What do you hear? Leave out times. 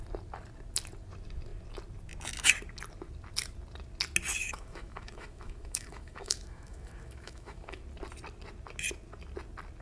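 Close-miked eating sounds of fried Maggi instant noodles being chewed and slurped off a fork, with many sharp, irregular wet mouth clicks.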